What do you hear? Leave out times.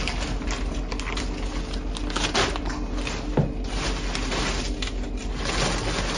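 A kitchen knife cutting red peppers held in the hand over an aluminium cooking pot, with scattered sharp clicks and taps as the knife and pepper pieces strike the metal pot.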